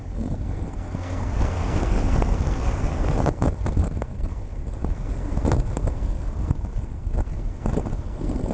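Low, steady rumble of a passenger ferry under way, with wind buffeting the microphone in gusts.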